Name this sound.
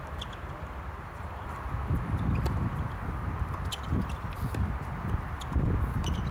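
tennis ball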